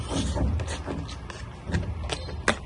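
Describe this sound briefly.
Mouth noises of someone eating Korean spicy instant noodles: chewing and slurping, with many small clicks of chopsticks against the bowl.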